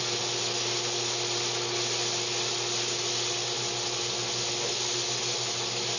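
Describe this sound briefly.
A steady blast of compressed air hissing from a copper tube onto titanium stock spinning in a Grizzly G0602 CNC lathe at 1200 rpm, over the lathe's steady motor hum.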